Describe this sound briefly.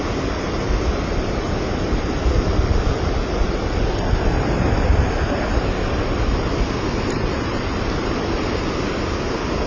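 Rushing river rapids making a steady wash of white-water noise, with occasional low wind buffets on the microphone.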